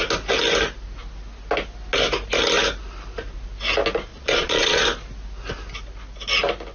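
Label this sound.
metal bowl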